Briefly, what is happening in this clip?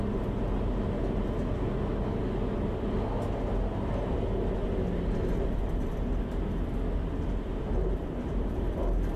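Siemens Desiro class 642 diesel multiple unit running along the line, heard from the driver's cab: a steady low rumble of the diesel engines and the wheels on the rails.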